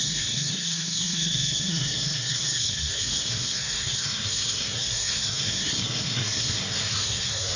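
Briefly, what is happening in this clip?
Steady high-pitched hiss of outdoor ambience, with a low droning hum underneath; no distinct calls or events.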